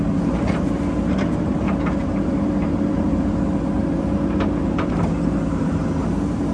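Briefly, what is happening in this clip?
JCB backhoe loader's diesel engine running steadily under work, with scattered short knocks and clatters.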